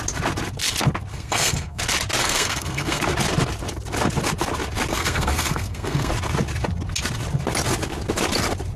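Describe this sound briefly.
A backpack being packed and strapped up by hand: fabric rustling and shifting, with irregular sharp clicks and knocks from straps, buckles and gear going in.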